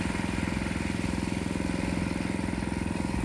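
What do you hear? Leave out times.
Gas engine of a portable bandsaw sawmill running.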